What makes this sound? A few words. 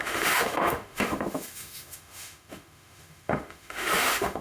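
hand plane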